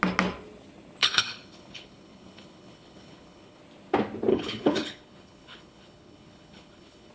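A wooden spoon knocking on the rim of an enamelled cast-iron pot, then clacked down onto a spoon rest. About four seconds in comes a quick run of kitchenware clatter.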